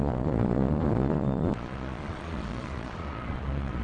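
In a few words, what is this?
wind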